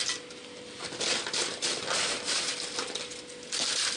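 Ridged potato chips crackling and rustling as they are handled and dropped by hand into a glass baking dish, in several short bursts, the loudest near the end.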